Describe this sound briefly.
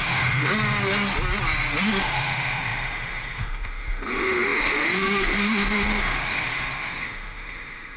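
Suzuki RM85's two-stroke single-cylinder engine, heard from on board the bike, revving hard and backing off again and again.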